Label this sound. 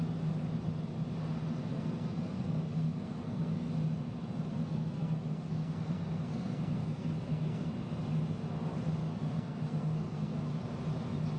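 station ambience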